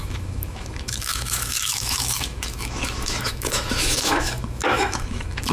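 Crisp roasted seaweed (gim) crackling as it is crushed by hand over a bowl, with crunchy chewing: a series of short, dry crackles.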